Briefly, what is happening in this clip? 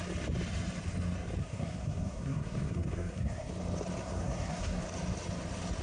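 Kubota rice combine harvester's engine running under load as it harvests, a steady low drone that fades gradually as the machine gets farther away.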